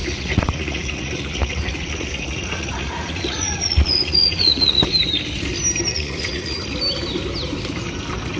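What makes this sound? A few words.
bird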